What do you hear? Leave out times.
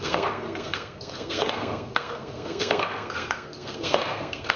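Wooden hand loom being worked by a weaver.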